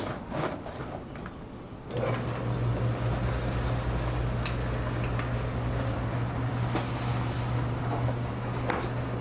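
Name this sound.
dough sheeter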